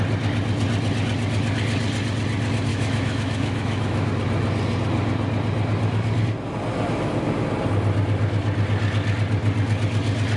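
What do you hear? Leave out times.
Diesel locomotive engine running under heavy load with a steady low drone.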